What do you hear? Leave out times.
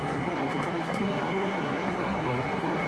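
Steady cabin noise of a Boeing 777-300ER airliner in flight, the even rush of airflow and engines heard from inside the cabin, with a faint high whine and a few faint light clicks.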